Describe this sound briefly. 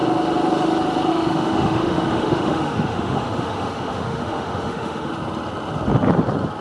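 Motorcycle engine running at low riding speed, with wind and road noise.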